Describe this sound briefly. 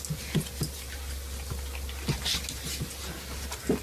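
Two small dogs, a pomapoo puppy and a pomeranian, scuffling as they play-fight. Faint scattered clicks of claws on a hardwood floor, with short low noises from the dogs.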